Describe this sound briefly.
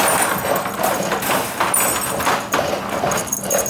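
A dog gnawing and chewing on a chew.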